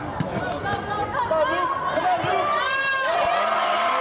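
Spectators and players shouting over one another, with a loud sustained shout rising into cheering about three seconds in as play goes to the goal, and a few short thuds of the ball being kicked.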